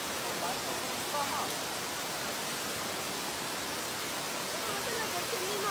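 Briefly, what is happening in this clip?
A swollen, muddy river in flood rushing past, a steady, loud noise of fast water.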